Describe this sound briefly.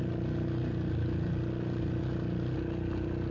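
Yamaha Raptor 700R sport quad's single-cylinder four-stroke engine running under throttle.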